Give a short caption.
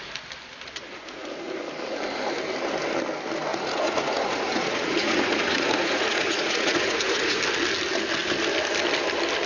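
H0 scale model freight train rolling past on the layout's track.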